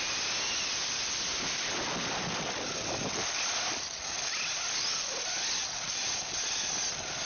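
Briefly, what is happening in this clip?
Onboard sound of a Tamiya Blazing Star electric RC buggy driving on asphalt: a loud, constant rush of tyre and drivetrain noise, with the electric motor's whine rising and falling as the throttle changes.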